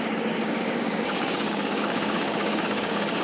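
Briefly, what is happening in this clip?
Belt-driven wheat thresher running steadily under load, its drum beating the wheat sheaves fed into it: a loud, continuous mechanical rattle over the drone of the drive.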